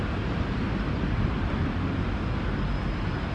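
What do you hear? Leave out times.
Steady outdoor city noise: a constant low rumble of distant traffic.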